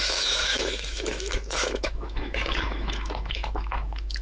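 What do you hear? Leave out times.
Close-up eating sounds from boiled slipper lobsters: the hard shells cracking and snapping as they are pulled apart by hand, with crunching and chewing.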